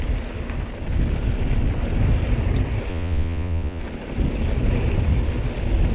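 Wind buffeting the microphone as a steady low rumble while a mountain bike rides a dirt trail, with one faint click about three seconds in.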